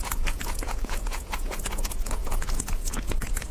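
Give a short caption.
Rabbits chewing in close-up. Rapid, loud crunching of small green fruits comes first.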